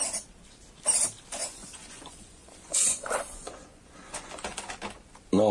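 A few scattered light plastic clicks and taps, the sharpest about two and a half seconds in, with a quick run of faint ticks near the end, from the RC crawler and its transmitter being handled and switched on the bench.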